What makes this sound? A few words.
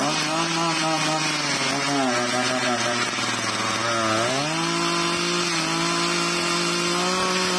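brush cutter engine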